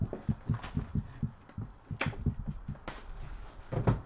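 A trading card hobby box and its packs being handled: a quick run of soft low thumps, about five a second, then two sharp clicks about a second apart with more knocks between.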